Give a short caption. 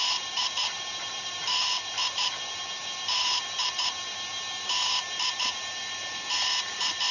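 DJI Phantom 3 quadcopter beeping while it installs a battery firmware update.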